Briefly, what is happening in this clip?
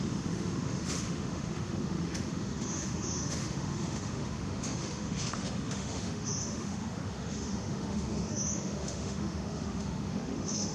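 Steady low background rumble, like road traffic.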